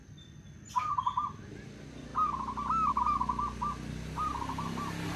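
Zebra dove (perkutut) cooing: four short, rippling, trilled coo phrases, the second one longer than the rest.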